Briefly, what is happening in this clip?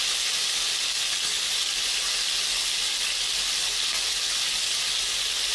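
Cubes of beef searing in a pan of canola oil and butter, a steady sizzle, as the pieces are turned over with chopsticks.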